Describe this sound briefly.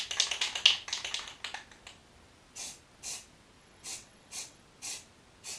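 Rust-Oleum camouflage aerosol spray paint can hissing in short spritzes.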